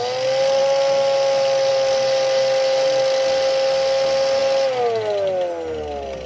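Angle grinder driving a homemade chain rock crusher, switched on with a click and spinning up within half a second to a steady high whine, running empty. About four and a half seconds in it is switched off and winds down, its pitch falling steadily.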